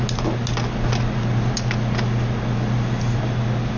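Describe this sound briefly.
Waffle-making kitchen work: scattered light clicks and taps of utensils over a steady low hum.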